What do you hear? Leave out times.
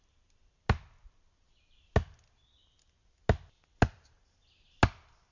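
A hand-held rock pounding down on the top of a wooden post, driving it into the ground.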